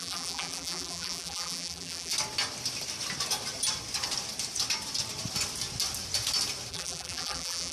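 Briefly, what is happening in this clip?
Rain: a light hiss with many irregular, sharp ticks of drops landing close by.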